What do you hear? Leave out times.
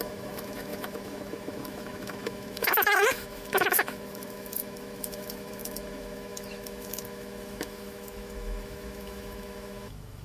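Small clicks, taps and rustles of a screwdriver turning small screws and of hands handling a hard plastic instrument housing, over a faint steady hum.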